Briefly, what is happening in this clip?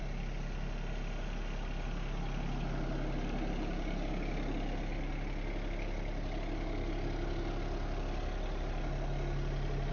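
Yanmar SA324 compact tractor's three-cylinder diesel engine idling steadily.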